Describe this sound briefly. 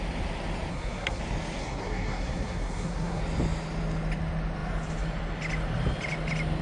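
Truck engine running steadily as a pickup pulls a loaded car-hauler trailer past.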